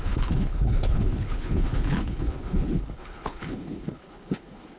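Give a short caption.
Boots scrambling over loose limestone rock and scree, with stones scraping and clattering and small metallic clinks of climbing gear in many short, sharp knocks.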